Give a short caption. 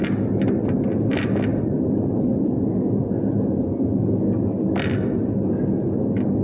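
Chunks of marinated potato, sweet potato and carrot being tossed by a gloved hand in a glass bowl: scattered sharp clicks and knocks of the pieces against the glass, over a steady low background noise.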